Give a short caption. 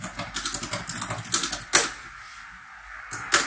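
Typing on a laptop keyboard.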